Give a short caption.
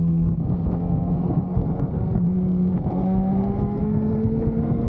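BMW S1000RR's inline-four engine running at a steady cruise.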